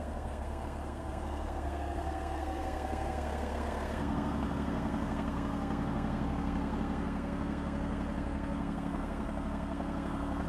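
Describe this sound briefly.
Kubota U35-4 mini excavator's diesel engine running steadily at idle.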